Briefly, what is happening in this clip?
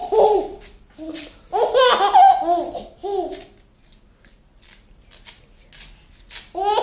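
A baby laughing in several short bouts of quick, high-pitched pulses.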